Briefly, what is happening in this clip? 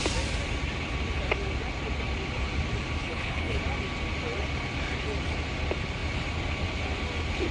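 Fire engines' diesel engines idling, a steady low rumble, with faint voices in the background.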